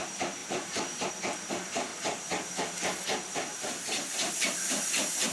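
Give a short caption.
Class 50 two-cylinder steam locomotive 50 622 working a train, its exhaust chuffing in a rapid, regular beat with steam hissing.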